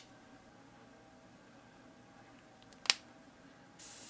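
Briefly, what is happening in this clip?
Gravity-feed airbrush spraying paint.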